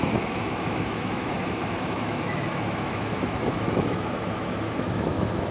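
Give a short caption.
Steady road noise of a moving vehicle heard from inside the cabin, with a few small knocks along the way.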